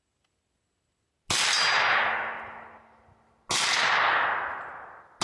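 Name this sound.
carbine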